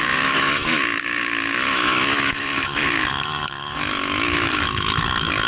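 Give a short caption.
Dirt bike engine revving up and falling back again and again as the bike is ridden over a rough stubble field, with a rushing noise over the microphone and scattered clattering knocks from the bumpy ground.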